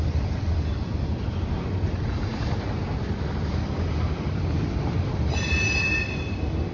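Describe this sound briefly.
Freight train rolling past on the rails, a steady low rumble of wheels.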